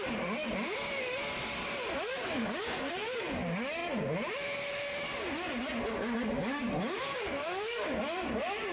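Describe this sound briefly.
Red Bull Formula 1 car's engine revving hard in quick rising and falling sweeps as the car spins donuts, the rear tyres spinning and smoking.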